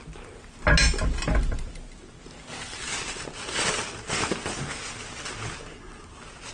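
Biting into a submarine sandwich: a sharp crunch about half a second in, then quiet chewing and the faint rustle of a paper napkin.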